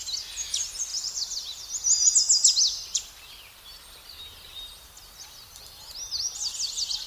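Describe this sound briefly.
Songbirds singing.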